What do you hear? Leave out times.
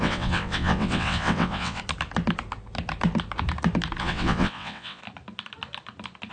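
Continuous rapid typing on a Royal Kludge RK68 mechanical keyboard with lubed KTT Red Wine linear switches, a steel plate, a foamed and tape-modded plastic case and Cherry-profile keycaps: a dense run of keystroke clacks.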